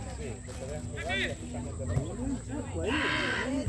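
Distant shouts and calls of players and onlookers across an open football pitch, several voices overlapping, with a brief hissing burst near the end.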